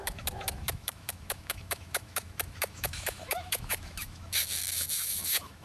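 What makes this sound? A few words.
puppy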